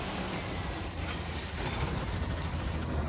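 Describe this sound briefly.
Automated side-loader garbage truck working: its diesel engine runs steadily with a few clunks from the arm and cart.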